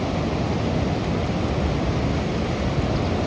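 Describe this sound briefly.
Floodwater pouring over a dam spillway and churning below it: a steady, even rush of turbulent water.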